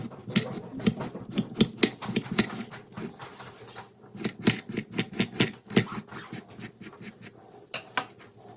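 Chef's knife making rapid thin cuts through a cucumber. Each stroke is a light tap of the blade against the bamboo cutting board and the chopsticks beside it, about four a second. The cutting pauses briefly about three seconds in, resumes, and stops about six seconds in, leaving only a few scattered taps.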